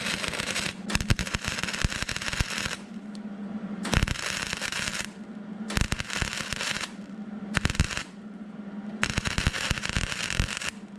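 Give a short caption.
Flux-core MIG welder laying short stitch welds on thin car-body sheet steel.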